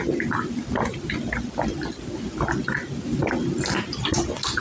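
A man gulping a drink from a can close to the microphone, a string of short swallowing sounds, with a louder burst of noise right at the end.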